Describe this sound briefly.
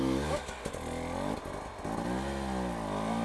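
Enduro dirt bike engine revved hard over and over, the pitch swinging up and down, while the bike sits bogged on a steep slope and gives off heavy smoke.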